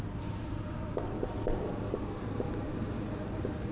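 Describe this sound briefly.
Marker pen writing on a whiteboard: light scratching and scattered taps of the tip.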